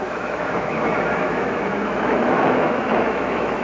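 Streetcar rumbling past, a dense steady noise that swells towards the end.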